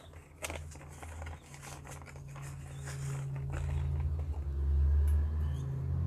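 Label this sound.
plastic bag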